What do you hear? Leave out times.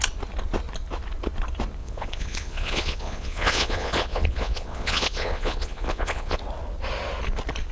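Close-miked biting and chewing of a large glazed, waffle-patterned cookie: irregular crunches and crackles go on throughout.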